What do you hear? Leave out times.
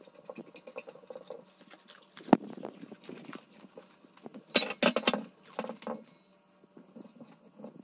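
Fingers rubbing and scraping old emery-paper glue residue off a bare metal grinding disc, rolling it up in irregular bursts of short strokes.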